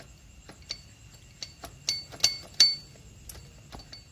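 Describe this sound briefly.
Metal clinks and taps of steel starter gears and the magneto flywheel rotor of a Kawasaki KLX 150 being fitted by hand onto the crankshaft, meshing with the starter gear.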